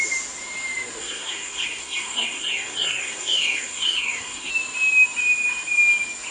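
Short-tailed babbler singing. A long, slightly falling whistle is followed about a second in by a run of about ten quick down-slurred notes that grow slower and longer, then another long whistle. A steady high insect drone runs underneath.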